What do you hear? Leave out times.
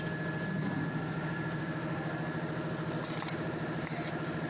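Automatic-feed riveting machine running with a steady multi-tone hum.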